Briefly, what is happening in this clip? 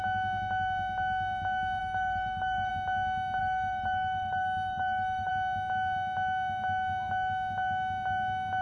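Railway level-crossing warning bell ringing steadily.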